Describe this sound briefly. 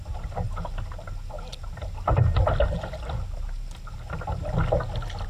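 Kayak paddle strokes in water.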